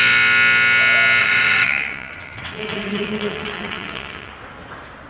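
Arena buzzer sounding one loud, steady blast of about two seconds, starting and stopping abruptly: the signal that ends a cutting horse's timed run.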